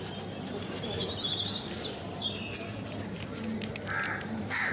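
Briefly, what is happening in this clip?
Outdoor birds calling: scattered short chirps and a few harsher, louder calls over a low steady background.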